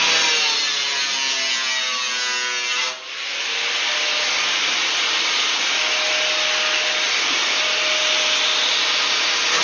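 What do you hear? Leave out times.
Angle grinder with a cutoff wheel cutting through old sheet-steel body panel, a steady loud hiss and whine. The whine sags and recovers as the wheel is pushed along the cut, with five short dips in level where the wheel eases off the steel.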